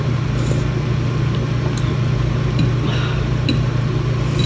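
Eating ramen noodles with a metal fork from a plate: a few short slurps and light clicks of the fork, over a steady low hum.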